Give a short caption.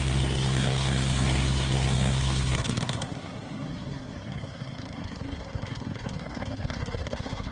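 Seven-cylinder Gnome rotary engine running with a steady note.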